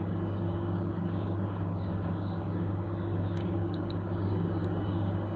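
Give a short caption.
Steady low machine hum, a motor or appliance running with a constant pitch and no change in level.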